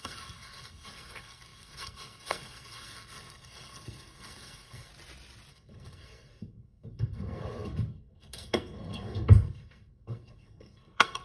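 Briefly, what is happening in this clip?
A gloved hand squishes and mixes raw pork belly pieces in a soy-vinegar marinade in a stainless steel bowl.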